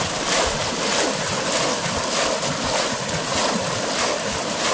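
Steady splashing and churning of shallow muddy floodwater as several people beat and stir it with their hands and legs.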